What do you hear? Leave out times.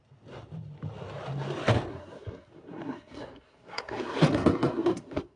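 Handling noise of a phone being carried and jostled.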